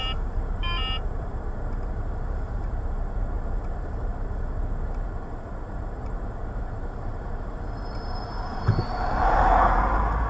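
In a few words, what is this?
car horn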